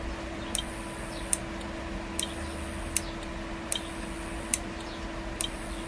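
Sharp single clicks, a little more than one a second, as the transmitter is keyed in CW (Morse) mode to drive the HF linear amplifier, over a faint steady hum.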